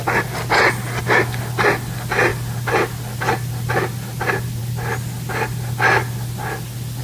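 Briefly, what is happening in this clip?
Pit bull–mastiff cross panting with its mouth open.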